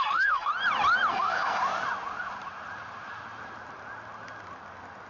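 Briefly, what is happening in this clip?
Ambulance siren on a code 3 emergency run. It starts as a slow rising-and-falling wail.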